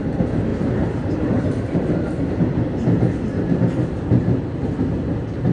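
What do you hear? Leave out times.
Madrid Metro Line 9 train running, heard from inside the carriage: a steady rumble of wheels on rail with an occasional sharp knock.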